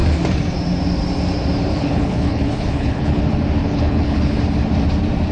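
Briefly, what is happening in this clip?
Scania L94UB Wright Solar single-deck bus's diesel engine, heard from inside the saloon while the bus is driven hard.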